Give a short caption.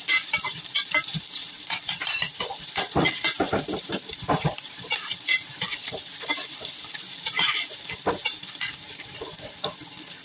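Sliced red onions sizzling in hot oil in a stainless steel pan, with frequent scrapes and clicks of a spatula against the pan as they are stirred.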